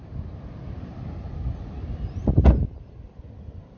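A road vehicle passing close by, its rumble building to a loud rush about two and a half seconds in and then falling away quickly.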